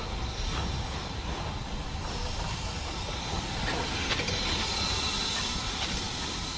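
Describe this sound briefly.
Steam train of BR Standard Class 4MT 2-6-4 tank engine 80151 and its coaches moving along the platform: a steady hiss of steam over the rumble of wheels on rail.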